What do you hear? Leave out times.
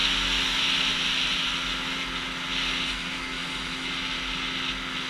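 Snowmobile engine running at a steady cruising speed while the sled travels over packed snow, a constant engine hum under an even hiss.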